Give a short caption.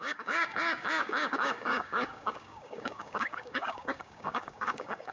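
Ducks quacking.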